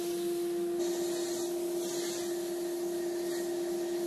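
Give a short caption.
Sandblasting cabinet running: the blast gun hisses as abrasive is sprayed onto a small rusty metal part, over a loud steady machine hum.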